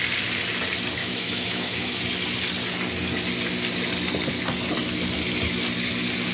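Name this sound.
frying food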